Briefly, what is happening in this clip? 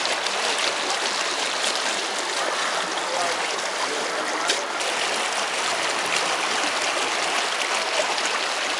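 Steady rush and ripple of lake water washing along a moving shikara's hull, with a few faint clicks.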